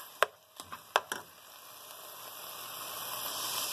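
Goat meat pieces sizzling in a pot over a high flame, the hiss growing steadily louder as the meat starts to sear, with two knocks of the stirring spoon against the pot about half a second and a second in.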